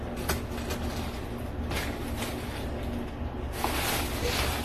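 Soft rustling and light clicks of plastic bags and food containers being handled on a table, with a longer crinkle about four seconds in, over a low steady hum.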